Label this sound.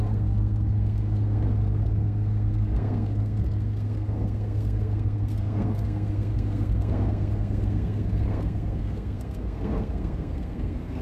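engine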